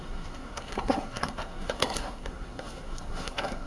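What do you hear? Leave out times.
Clear plastic packaging box being handled and opened: faint, scattered clicks and crinkles of the thin plastic.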